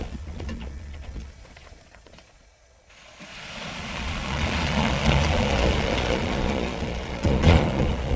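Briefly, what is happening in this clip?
Heavy diesel earthmoving machinery working rock.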